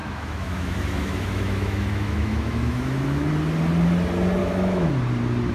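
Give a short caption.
Supercar engines in city traffic.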